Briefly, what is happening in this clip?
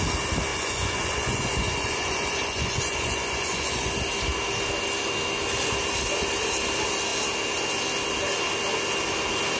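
Kärcher pressure washer running, its water jet hissing steadily against a pike's scales to strip them off, with the pump's hum underneath.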